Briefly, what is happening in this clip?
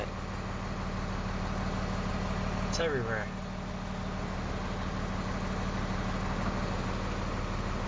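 Diesel engine of a Hino tow truck droning steadily, heard from inside the cab while driving.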